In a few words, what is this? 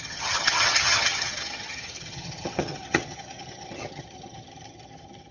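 toy gun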